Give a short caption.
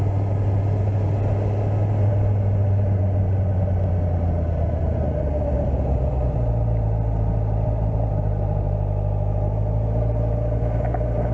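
Honda CB650F's inline-four engine running steadily at low revs as the motorcycle rolls slowly along.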